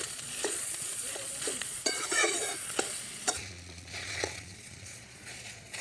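Metal spatula scraping and stirring pieces of taro in a wok, with the hot oil sizzling steadily underneath. Several separate scrapes of the spatula against the pan as the taro is fried down with spices.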